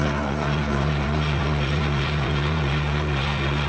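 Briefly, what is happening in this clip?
Shop power tool working a chromoly axle shaft, running at constant speed: a steady low motor hum with an even hiss above it.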